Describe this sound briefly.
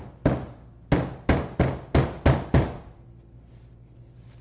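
Metal meat hammer pounding a butterflied chicken breast flat under plastic wrap on a cutting board.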